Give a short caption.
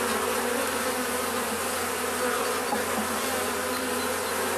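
Honeybees buzzing steadily over an open hive box, with a few faint clicks.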